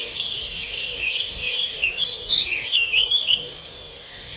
Seigy, France - Spring atmosphere
Seigy, clearing wood oriented, late day with many nice birds
by F Fayard - PostProdChahut
Sound Device 633, MS Neuman KM 140-KM120